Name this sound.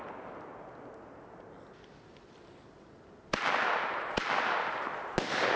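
firework cake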